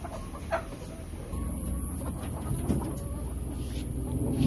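Dekalb Brown laying hens clucking in short scattered calls, with one sharp, loud sound about half a second in. The background noise grows louder about one and a half seconds in.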